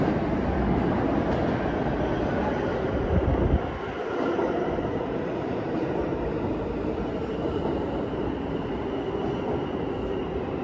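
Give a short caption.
New York City subway trains, R142/R142A cars, rumbling over the rails with a thin motor and wheel whine. One train pulls out of the station.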